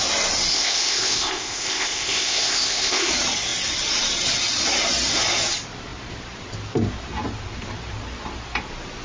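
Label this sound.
metal file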